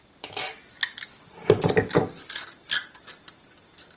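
Clicks and clinks of a disassembled Baikal MP-654K CO2 pistol's metal frame and barrel being handled and set down on a wooden table, with a few heavier knocks about two seconds in.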